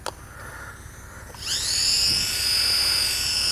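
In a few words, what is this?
quadcopter drone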